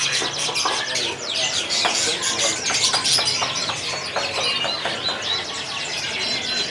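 A flock of caged domestic canaries chirping and twittering over one another, with wing flutters and short clicks as birds hop between perches.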